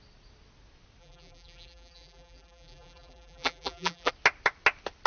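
A person clapping their hands, a quick even run of about eleven sharp claps at some five a second, the old way of calling for someone at an unattended entrance. Faint bird chirps come before the claps.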